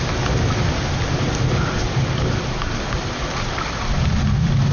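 Heavy rain falling on an asphalt road, a steady hiss of drops hitting the wet pavement, with a low rumble of wind that grows stronger about four seconds in.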